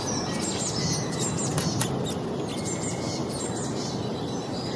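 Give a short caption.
Small birds chirping and twittering on and off, over a steady background hiss.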